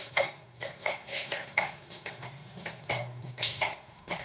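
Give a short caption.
Irregular small clicks, knocks and splashes of bathroom water play around a plastic bath toy, over a steady low hum.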